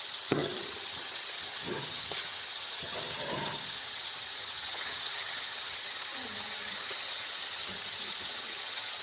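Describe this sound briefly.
Sausages sizzling in oil on a hot flat steel saj griddle, a steady high hiss.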